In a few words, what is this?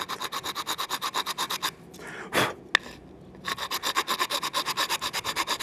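rasp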